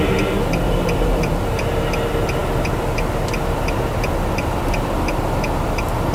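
Steady, even ticking, about four ticks a second, over a low constant rumble.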